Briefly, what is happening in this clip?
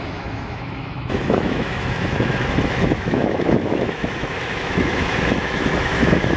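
Heavy diesel dump trucks driving past, their engines running under load, with wind buffeting the microphone.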